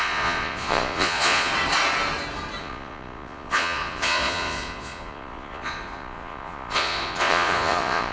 Next to the Louvre, Paris, France - Disassembling a scaffold in front of the Louvre, Paris.
Disassembling a scaffold in front of the Louvre, Paris.